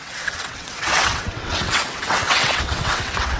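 Irregular rustling and scuffing of a person moving on a trail, faint at first and getting louder about a second in.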